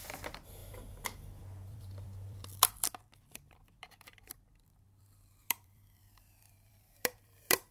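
Wrapping paper rustling and crinkling as it is folded around a box for about three seconds. Then come a handful of sharp clicks from fingernails tapping and handling a clear plastic tape dispenser, the loudest about two and a half seconds in.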